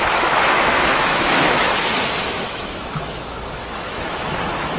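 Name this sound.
ocean waves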